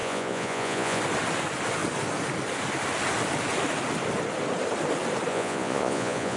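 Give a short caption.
Wind-driven lake waves lapping and splashing against shore rocks, a steady, swelling wash of water. Gusty wind buffets the microphone.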